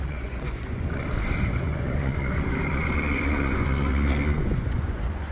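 Low engine rumble with a steady pitched drone that swells from about a second in and fades out near the five-second mark.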